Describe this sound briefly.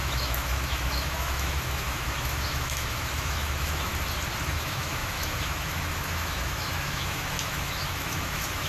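Steady outdoor background noise: a low rumble and hiss with many scattered faint ticks.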